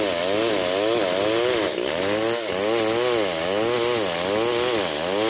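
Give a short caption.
Stihl 070 two-stroke chainsaw running under load, cutting lengthwise along a log.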